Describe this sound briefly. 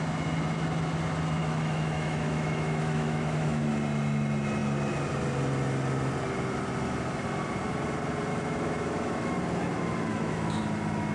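Steady low mechanical hum of a cruise ship's machinery, with a thin high whine held above it; the low tones shift in pitch a few times.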